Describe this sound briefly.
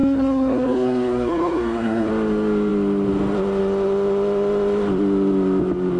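BMW S1000XR's inline-four engine under way.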